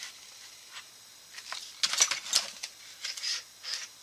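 A punch set and its packaging being handled: a string of light clicks and rattles, coming in two clusters about two and three and a half seconds in.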